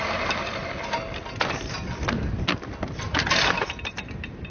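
Anchor chain paying out through the bow windlass as the anchor is dropped, a run of irregular metallic clanks and rattles.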